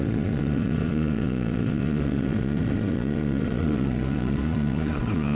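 Cabin noise of a jet airliner in flight, heard from inside by a window seat: a steady engine and airflow rush with a low hum and a few faint steady whining tones above it.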